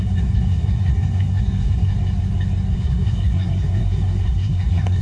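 Car engine idling with a loud, steady, deep rumble.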